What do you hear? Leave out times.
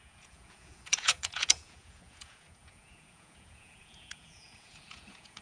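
FX Impact .30-calibre PCP air rifle firing a single shot: a sharp crack.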